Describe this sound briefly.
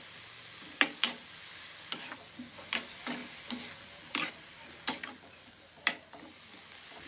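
Raw beef cubes searing in hot oil in a non-stick frying pan.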